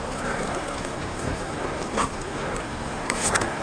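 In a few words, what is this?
footsteps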